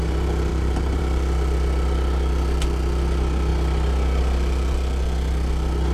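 An engine idling steadily, an even low hum that does not change.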